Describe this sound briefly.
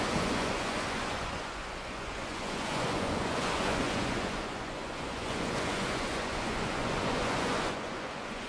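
Small waves breaking and washing up onto a sandy beach.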